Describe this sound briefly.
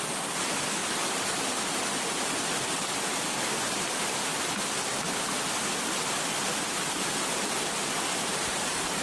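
Steady rush of flowing stream water.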